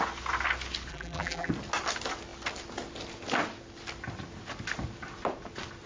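Paper pamphlets rustling and being leafed through around a table, with scattered small knocks and clicks; one sharper knock about three seconds in.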